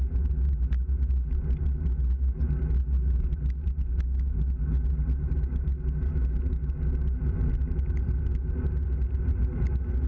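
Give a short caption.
Steady, loud wind and road rumble from a bicycle coasting fast downhill on a paved lane, picked up by a handlebar-mounted camera.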